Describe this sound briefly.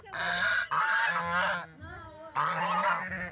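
A flock of domestic geese honking loudly, several calling over one another almost without pause.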